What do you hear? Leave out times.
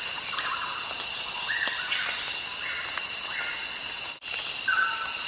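Nature ambience: birds chirping in short, varied calls over a steady high insect drone.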